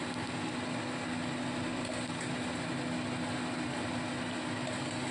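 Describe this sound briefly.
A steady mechanical hum with one constant low tone, unchanged throughout, with a few faint small clicks.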